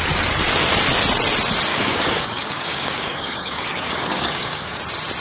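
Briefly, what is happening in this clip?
A steady rushing hiss, like heavy rain falling.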